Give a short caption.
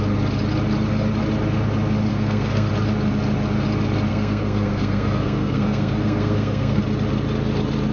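Lawn mower engine running at a steady speed while cutting grass, an even hum with no change in pitch.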